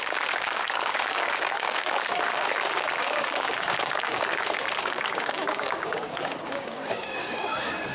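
Audience applauding, the clapping dying away about six and a half seconds in.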